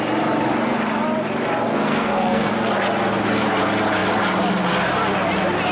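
Twin piston-engine propeller aircraft passing overhead, its engines giving a steady drone, with spectators' voices over it.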